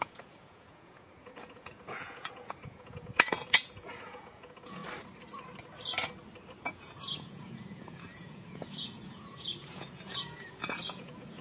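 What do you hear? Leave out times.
Pieces of scrap metal clinking and knocking together as they are handled: a long run of short, bright clinks.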